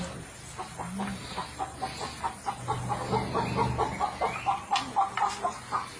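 Chickens clucking in a rapid, uneven series, with a few sharp clicks about four and a half seconds in.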